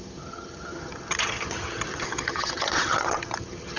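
Pages of a picture book being turned: paper rustling and crackling in a few short bursts, starting about a second in and strongest near the end.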